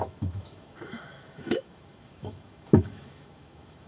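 A glass jar and tableware being handled on a small tabletop: about six separate light knocks and clinks, the loudest about three seconds in.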